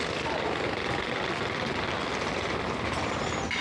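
Steady background noise of a busy airport: traffic and a general hum, with faint voices in it.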